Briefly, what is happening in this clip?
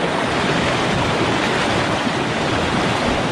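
Rushing water of a river in full flood, a steady churning noise that swells and eases a little.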